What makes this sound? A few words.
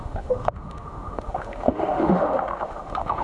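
underwater ambience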